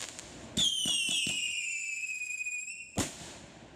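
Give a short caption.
Consumer firework cakes firing.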